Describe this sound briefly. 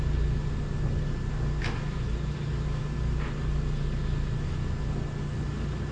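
Steady low vehicle rumble with a constant hum, broken by a few brief faint clicks.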